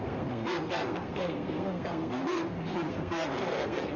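Mandarin speech from a played-back interrogation tape: a prosecutor questioning a witness, saying "怎麼用你當然不清楚" ("of course you don't know how it's used") and "我沒有說你知道他怎麼用" ("I didn't say you knew how he used it").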